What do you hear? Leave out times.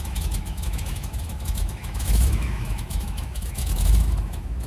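Motor vehicle engine running, with a heavy low rumble that swells and drops repeatedly and a fast, even pulsing in the later part.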